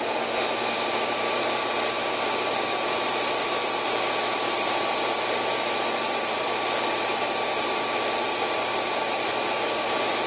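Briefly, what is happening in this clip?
4 x 24 inch belt sander with a 120-grit belt running steadily, with a steel chisel being ground on the belt at times.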